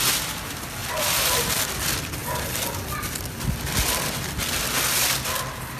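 Blue plastic bag and clear plastic shoe wrapping rustling and crinkling in repeated bursts as they are handled.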